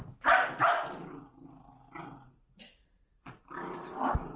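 Border Terrier growling at a toy, first in a loud burst near the start, then in a long steady growl from about three and a half seconds in.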